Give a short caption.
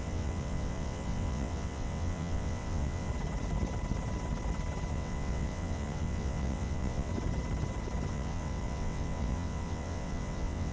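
Helicopter running steadily, heard from on board: a deep constant rumble with a steady high whine over it.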